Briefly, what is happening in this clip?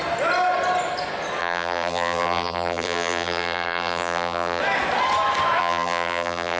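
Basketball game in a gym: a ball bouncing on the hardwood court amid the voices of players and spectators, all echoing in the large hall.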